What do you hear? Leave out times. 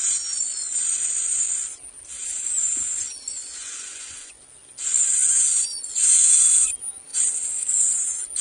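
Bar-winged prinia nestlings begging.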